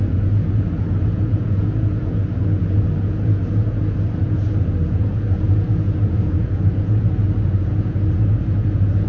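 Steady low electric hum of a shop's refrigerated drinks cooler, even and unchanging.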